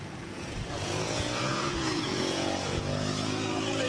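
A motor vehicle's engine, likely a small motorbike-type engine, revving up close by, its pitch climbing twice over a background of street noise.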